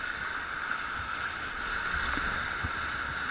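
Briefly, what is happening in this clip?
Steady rush of whitewater from a river rapid, heard from a raft running through it, with wind buffeting the microphone.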